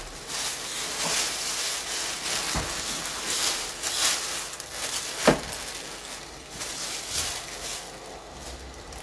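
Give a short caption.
Thin plastic shopping bag and the umbrellas' clear plastic sleeves rustling and crinkling as they are handled, with scattered sharp crackles and clicks throughout.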